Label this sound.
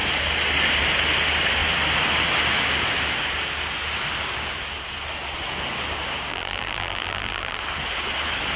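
ocean waves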